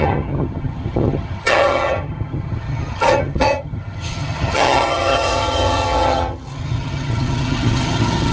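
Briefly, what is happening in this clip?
Horn of a freight train led by an EMD SD70ACE diesel locomotive, sounding a series of blasts: two long, two short.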